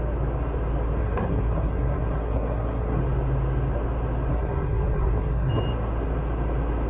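Fire rescue vehicle's engine idling, heard as a steady low hum from inside the cab. A short high beep sounds about six seconds in.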